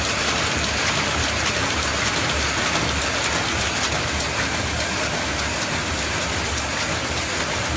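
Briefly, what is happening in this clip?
Zono ZD-F450 square-bottom paper bag machine running: a steady, dense mechanical clatter from its rollers and folding mechanism, with a fast low pulse underneath.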